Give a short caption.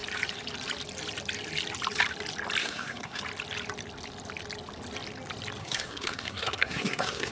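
Water splashing and sloshing in a steel bowl as hands wash a raw duck carcass, with many small wet clicks and splashes.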